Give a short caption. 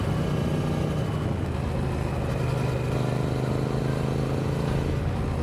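Triumph Speed Twin 900's parallel-twin engine running under way. Its note climbs as the bike accelerates and drops back with each gear change, several times over.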